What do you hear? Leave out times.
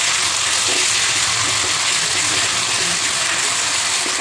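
Onion chutney paste sizzling in hot oil in a pan as it is stirred with a spatula: a steady hiss.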